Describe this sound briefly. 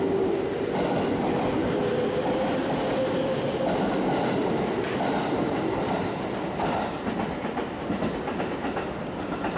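JR Central 211-series and 313-series electric commuter train pulling out and gathering speed. A motor whine rises steadily in pitch for most of the pass, and the wheels clack over rail joints as the cars go by.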